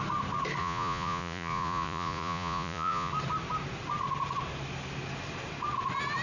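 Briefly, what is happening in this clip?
Zebra dove (perkutut) cooing in several phrases of quick staccato notes.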